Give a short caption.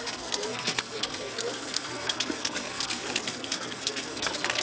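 Laboratory diaphragm jig running.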